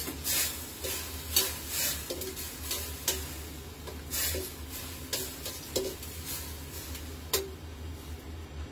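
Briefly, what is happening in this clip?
A metal utensil clinking and scraping against a pot as shrimp and sweet corn are stirred while being boiled in water, with irregular sharp clinks over a steady low hum.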